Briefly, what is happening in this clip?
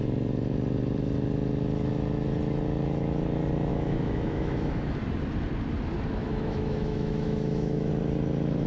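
Motor scooter engine running while riding, its pitch rising and falling with the throttle and speed, over a steady rush of wind and road noise.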